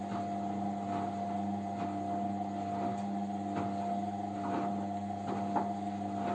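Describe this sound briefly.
Indesit front-loading washing machine running.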